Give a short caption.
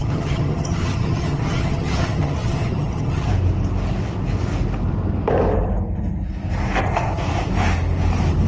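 Stainless steel pipe ends being scrubbed by hand with an abrasive scouring pad and wiped with a cloth: a steady rubbing scrape, broken by a few sharp clicks of handled parts. The scrubbing cleans the pipe mouths before welding.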